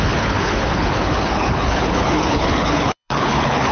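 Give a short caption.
Steady hum of distant road traffic, swelling slowly now and then as vehicles pass.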